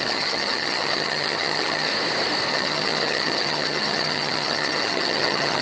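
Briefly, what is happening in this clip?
Evening insect chorus of crickets.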